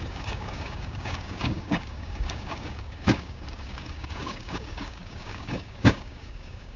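Old roofing debris being handled and dropped into a black plastic trash bag: scattered knocks and clatter with plastic rustling. Two sharper knocks stand out, about three seconds in and again about five and a half seconds in.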